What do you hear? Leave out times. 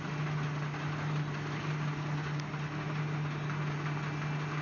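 New Holland CX 7080 combine harvester running while it cuts barley: a steady engine hum held at one even pitch, with the constant noise of the working machinery over it.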